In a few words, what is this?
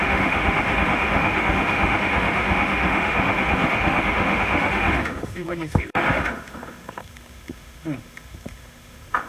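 skidder engine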